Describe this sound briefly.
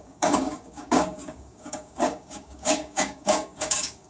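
Phillips screwdriver turning out the screws of a Rancilio Silvia espresso machine's stainless steel top cover.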